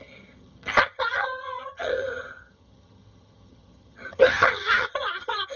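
A boy's high-pitched squealing laughter and gasps, in two bouts with a short quiet gap between them. There is a sharp click about a second in.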